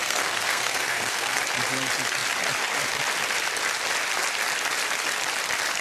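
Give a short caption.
Studio audience applauding steadily, dense even clapping.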